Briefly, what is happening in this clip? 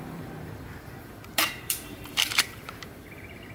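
Q1 airsoft spring pistol (Glock 18C replica) firing BBs.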